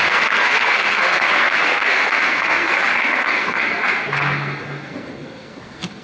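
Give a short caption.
Audience applauding.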